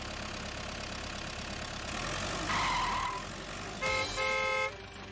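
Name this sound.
vehicle horn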